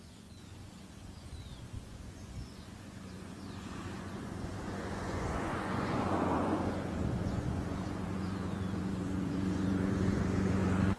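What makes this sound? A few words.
vehicle engine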